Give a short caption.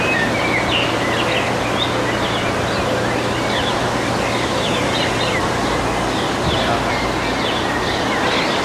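Small birds chirping and singing in short, scattered calls over a steady outdoor hush.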